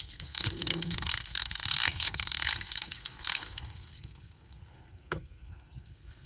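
Fishing reel clicking in a dense, rapid run for about three and a half seconds while a sturgeon is on the line, then fading to a few faint ticks.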